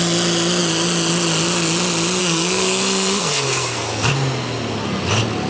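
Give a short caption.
Turbocharged diesel pickup engine at full throttle pulling a sled.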